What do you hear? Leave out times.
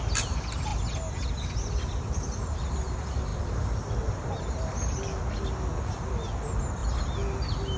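Small birds chirping and twittering in short high notes, over a steady low rumble.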